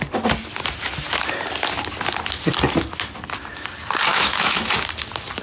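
Yellow padded bubble mailer crinkling and crackling as it is handled, then a louder longer rip about three and a half seconds in as the envelope is torn open.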